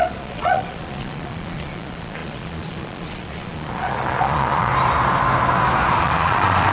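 Two short calls right at the start, then the splashing of an indoor rock waterfall into a pond, growing steadily louder from about halfway.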